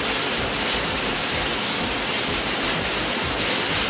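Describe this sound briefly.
Steady, even background hiss.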